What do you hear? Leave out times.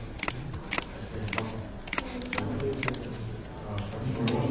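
Computer mouse clicking.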